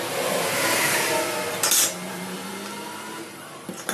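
Metal clinks and clicks from handling the drill chuck, bit and tools: a sharp clink about two seconds in and two quick clicks near the end, with faint scraping between.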